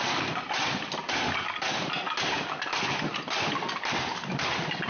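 Wooden boards snapping under rapid karate hand strikes, one sharp crack after another at about two a second, in a timed speed-breaking run.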